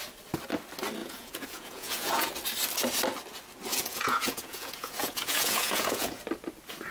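Cardboard box being opened and a glass-fronted headlight lifted out of its packing insert: irregular rustling, scraping and crinkling of cardboard and packing, with sharp taps and clicks. It quiets near the end.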